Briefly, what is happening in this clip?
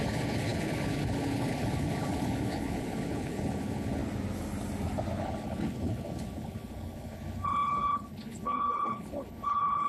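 Diesel semi truck pulling a Hammar side-loader trailer.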